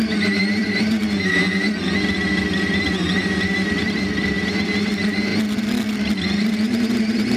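3DR IRIS+ quadcopter's electric motors and propellers whining steadily in flight, heard close up from the drone's onboard camera, the pitch wavering slightly as the throttle changes.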